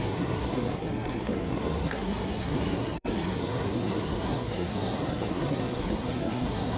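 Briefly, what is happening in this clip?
Steady rush of river water pouring over a low weir and running through shallow rapids.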